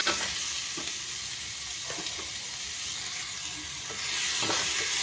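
Diced onions sizzling in hot oil in a stainless steel pot, with a wooden spatula scraping and tapping against the pot as they are stirred. The sizzle grows louder about four seconds in.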